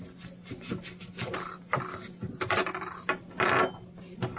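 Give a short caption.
Small metal parts of a Kenmore sewing machine.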